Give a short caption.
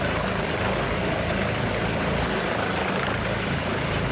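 Eurocopter EC135 air ambulance helicopter hovering low at close range, its rotor and engines running steadily and loudly.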